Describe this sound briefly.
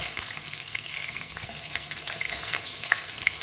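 Pieces of red snapper head sizzling steadily in hot oil in a wok, with occasional light clicks as wooden chopsticks lift the fried pieces out of the pan.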